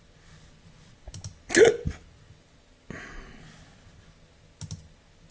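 Scattered faint computer-mouse clicks, and about one and a half seconds in one short, loud vocal noise from the person at the desk, typical of a hiccup.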